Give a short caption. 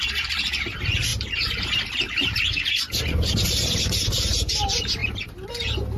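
A flock of budgerigars chattering.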